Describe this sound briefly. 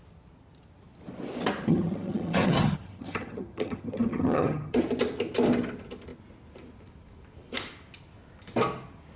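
Scattered metallic clicks and knocks of a workpiece and chuck jaws being handled on a metal lathe.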